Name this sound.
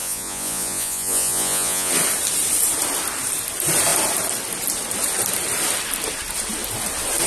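rain and surf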